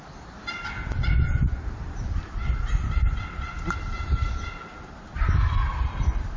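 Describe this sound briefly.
Turkey calling.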